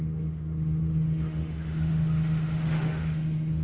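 Jet ski engine running at a steady pitch while cruising, with water rushing against the hull; the rush of water swells about three seconds in.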